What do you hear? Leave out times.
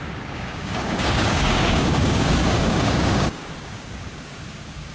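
Ocean surf washing up a sandy beach: a rushing hiss that swells and fades.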